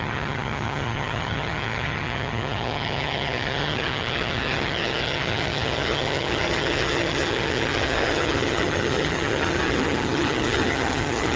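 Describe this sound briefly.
Boeing 737-800 airliner landing, its CFM56-7B jet engines running throughout.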